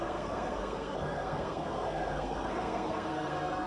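Steady drone of workshop machinery running, a noisy rush with a faint constant hum and no sudden knocks.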